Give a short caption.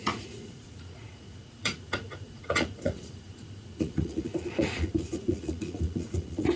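Hand screwdriver backing small screws out of a brass clasp and hinge on a thin wooden box: faint scraping and creaking as the screws turn, broken by small clicks and a few sharper knocks of metal on wood.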